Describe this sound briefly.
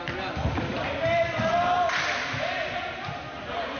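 Balls bouncing and thudding on a sports-hall floor at irregular intervals, mixed with players' voices, all echoing in a large gymnasium.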